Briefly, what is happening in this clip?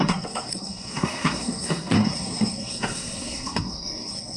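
Steady high-pitched drone of insects, with a handful of sharp knocks from footsteps on wooden steps and deck boards.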